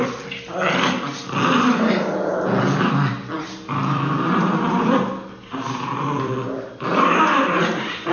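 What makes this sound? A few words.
dog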